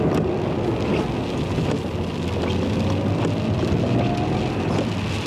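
Inside the cabin of a BMW E39 525i on the move: steady engine and road rumble from its inline-six, with the engine note rising gently about halfway through. A short bell chime rings right at the start.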